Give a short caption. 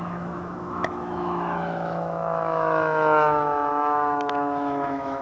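Propeller engine of a Pitts Special aerobatic biplane droning during its display.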